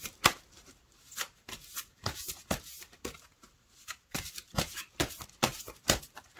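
A deck of oracle cards shuffled by hand, overhand style: a run of quick, irregular card snaps and slides, with two short pauses.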